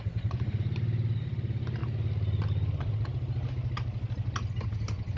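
A small engine running steadily close by, its pitch lifting slightly about half a second in, with scattered sharp clicks over it.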